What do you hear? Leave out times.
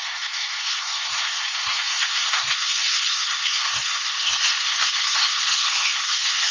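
Chicken fillets frying in hot olive oil in a pan: a steady sizzle with faint pops that grows louder as more fillets are laid in.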